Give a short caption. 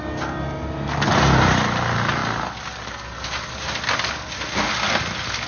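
Gyrotrac 500HF forestry mulcher on a tracked loader, engine running under load while the spinning drum grinds brush.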